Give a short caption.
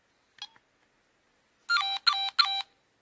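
Nokia 3585i phone's buzzer beeping.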